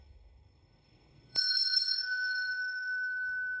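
A small bell struck three times in quick succession about one and a half seconds in, then a long high ringing that slowly fades.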